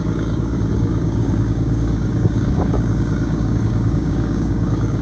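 River car ferry's engine running with a steady low drone.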